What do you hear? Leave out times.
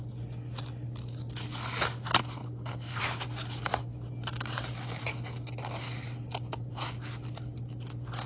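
Scissors snipping through drawing paper in short, irregular cuts, over a steady low hum.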